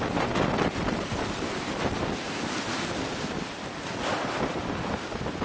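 Category 4 Hurricane Charley's eyewall wind blowing at full force and buffeting the microphone, rising and falling in gusts, the back half of the eyewall just after the wind has shifted 180 degrees.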